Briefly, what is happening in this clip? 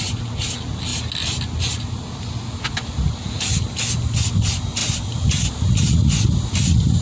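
An aerosol can of chrome spray paint hissing in short, rapid pulses as paint is misted onto a brake caliper.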